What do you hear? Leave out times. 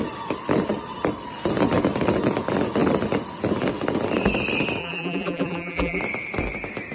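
Low-level aerial fireworks crackling densely: a rapid stream of sharp pops and cracks.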